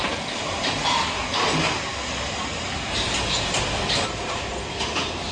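Open-air hawker street ambience: a steady hum of passing traffic with scattered clinks and knocks, and one loud clatter about one and a half seconds in.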